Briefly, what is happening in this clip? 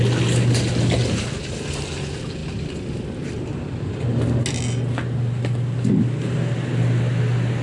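Twin-tub washing machine's spin dryer switched on.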